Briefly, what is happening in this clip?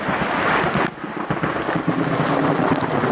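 Heavy rain pouring onto a lake and the surrounding forest in a thunderstorm, with a low rumble that swells and drops several times.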